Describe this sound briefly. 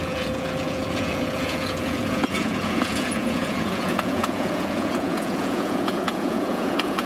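Miniature ride-on train rolling along the rails.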